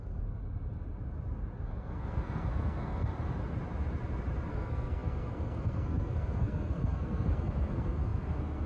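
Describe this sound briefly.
Steady rushing noise inside a moving car's cabin.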